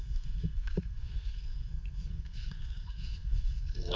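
Low, steady rumble of water and handling noise on an action camera held at the surface of a shallow tide pool, with two faint ticks about half a second and a second in.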